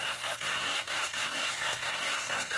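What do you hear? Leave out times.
Starter motor cranking a 2019 Suzuki Cultus's three-cylinder engine in a steady, even rhythm without it catching. The mechanic puts the failure to start down to weak compression: water from a blown head gasket has got onto the pistons.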